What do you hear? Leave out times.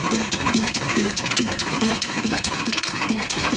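Old 22 hp diesel engine running steadily, driving a flour mill through its flywheel and a flat belt, with a rapid, regular knocking beat.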